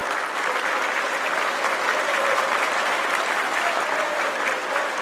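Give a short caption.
Audience applauding steadily: a dense patter of many hands clapping.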